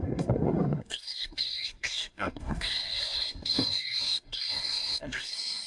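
An animal-like sound: a rough, low grunting for about a second, then a run of shrill, wavering squeals broken into short bursts.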